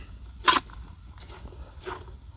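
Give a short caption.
Metal cooking utensil tapping and scraping against a wok as pancit noodles and cabbage are stirred: a few separate sharp clicks over a low steady rumble.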